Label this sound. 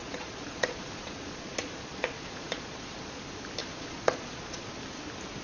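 chemical reaction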